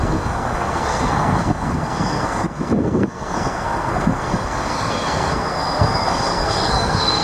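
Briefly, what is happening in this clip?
Train running past on the railway line.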